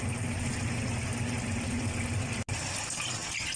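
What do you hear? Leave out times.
Pan of kofte in tomato gravy simmering over a steady low hum.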